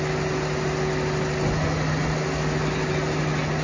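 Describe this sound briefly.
Tractor engine running as it tows a loaded silage trailer.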